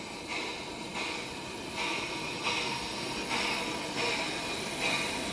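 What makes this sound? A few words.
steam locomotive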